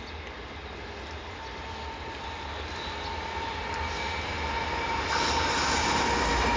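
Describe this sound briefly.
A JR Freight container train approaching and passing close by.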